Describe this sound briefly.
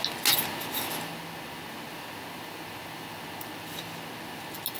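Scissors snipping paper.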